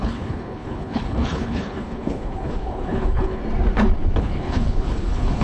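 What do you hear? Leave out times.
Hankai Tramway Mo161-class tram, car 162, an old nose-suspended-drive car, rolling in close by. Its low rumble grows louder.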